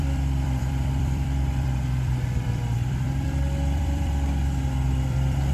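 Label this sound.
excavator engine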